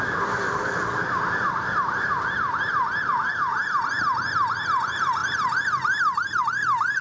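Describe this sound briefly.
Sirens of Honda ST1300 ambulance motorcycles responding through traffic.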